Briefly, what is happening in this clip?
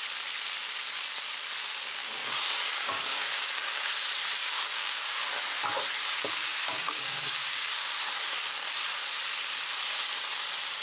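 Sliced beef and pork sizzling steadily in hot oil in a steel wok.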